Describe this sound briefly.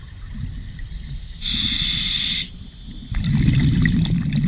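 Scuba diver breathing underwater through an open-circuit regulator: a short hiss on each inhale.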